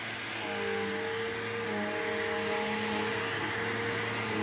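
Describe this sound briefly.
2002 Bissell PowerForce bagged upright vacuum cleaner running steadily over a rug and growing louder.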